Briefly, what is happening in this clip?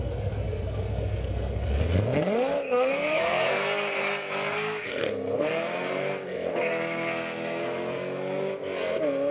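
2002 Corvette Z06's 5.7-litre LS6 V8 through a BB PRT exhaust, with long-tube headers and high-flow cats.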